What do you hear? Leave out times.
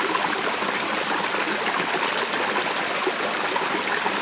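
Water from a hot-spring-fed stream running and splashing over rocks below a small waterfall, a steady rush.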